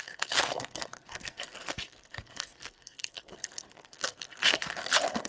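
Trading card pack wrappers being torn open and crumpled by hand, with cards rustling as they are handled, in rapid crackly bursts that are loudest in the first second and again about four to five seconds in.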